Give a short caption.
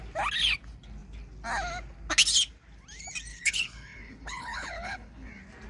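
Macaques in a chain-link enclosure.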